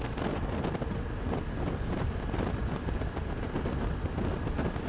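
Wind buffeting the microphone of a rider on a moving Aprilia SXR160 scooter: a loud, steady rush, heaviest in the low range, over the scooter's running and road noise.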